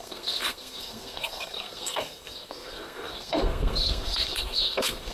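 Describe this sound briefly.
A few sharp clicks and knocks as a painted sheet-metal garden gate is opened and walked through, over faint birds chirping.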